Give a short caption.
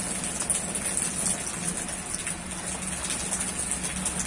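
Hard rain falling on a leafy tree: a steady hiss of countless small drop taps.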